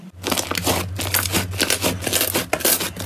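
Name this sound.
slime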